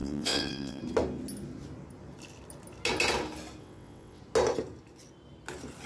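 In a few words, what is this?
spoon and bowl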